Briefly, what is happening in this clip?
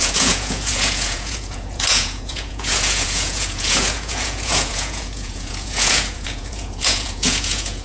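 Hands cleaning green onions on a plastic bag: dry outer leaves being torn off, the plastic bag rustling and crinkling, and now and then a snip of kitchen scissors. Short irregular rustles and sharp clicks with quiet gaps between them.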